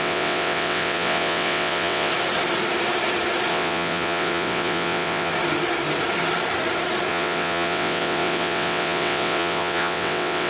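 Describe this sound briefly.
Five-axis CNC router running with a steady, multi-tone machine whine.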